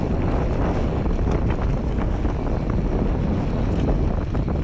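Wind buffeting the microphone on a fast mountain-bike descent, over a steady rumble of the bike's Kenda Saber Pro tyres rolling on a dirt trail, with many short clicks and knocks as the bike runs over roots and bumps.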